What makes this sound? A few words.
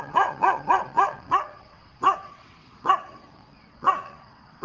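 dog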